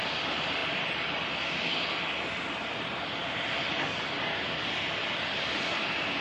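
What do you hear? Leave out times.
Jet airliner engines running, a loud, steady rushing noise with a faint hum underneath that holds level without rising or falling.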